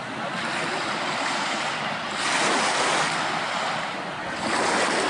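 Gentle surf washing up a sandy beach: a steady hiss with two waves swelling and breaking, about two and a half and four and a half seconds in.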